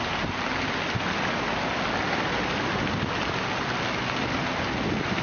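A fountain's many thin water jets splashing into a shallow pool, a steady splashing that fades out at the very end.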